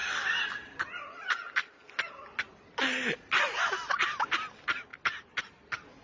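Domestic cats yowling at each other in a standoff, the yowl fading about half a second in. This is followed by a person's short snickering laughs and sharp breathy sounds.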